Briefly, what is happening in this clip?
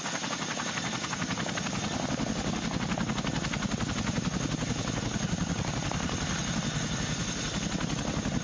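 CH-47 Chinook helicopter running on the ground: its twin tandem rotors turning with a fast rhythmic beat and its two turboshaft engines giving a steady high whine.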